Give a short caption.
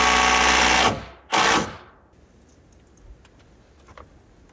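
Cordless drill running in five separate bursts, driving fasteners into wooden blocks and boards on top of a log wall.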